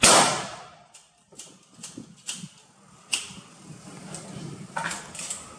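A single loud report from a black-powder muzzle-loading firearm about half a second in, with a short ringing tail. A few fainter sharp cracks and clicks follow.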